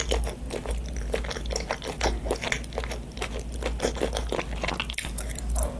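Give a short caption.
A young girl talking close to the microphones while eating, with wet chewing and mouth sounds from spicy tteokbokki.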